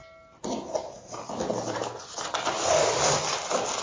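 Cardboard box being opened by hand and a tripod in a black fabric carry bag sliding out of it: continuous rustling and scraping that starts about half a second in and grows louder toward the end.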